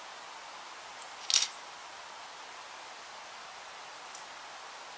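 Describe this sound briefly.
Steady background hiss with a few light clicks of small plastic model-kit parts being handled and fitted together.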